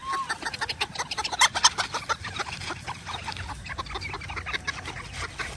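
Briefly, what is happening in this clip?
Bantam chickens clucking, with short rising-and-falling calls scattered throughout and a few sharp clicks.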